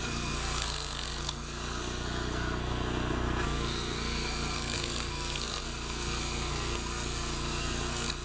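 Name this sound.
hammer drill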